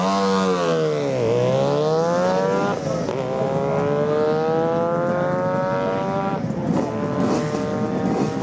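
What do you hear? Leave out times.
1972 Suzuki T500 Titan's 493cc two-stroke parallel twin held at steady revs.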